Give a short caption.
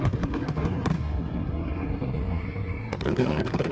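Aerial fireworks display.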